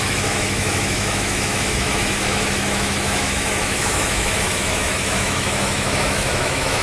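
Steady outdoor background noise: a constant hiss over a low, unchanging hum.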